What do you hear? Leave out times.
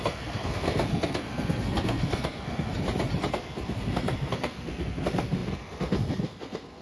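Shiokaze limited express electric train passing at speed, its wheels clattering over the rail joints.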